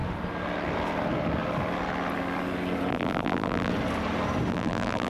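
Citroën DS3 WRC rally car's turbocharged four-cylinder engine running hard as the car charges down a gravel stage, heard at a distance with a steady drone underneath.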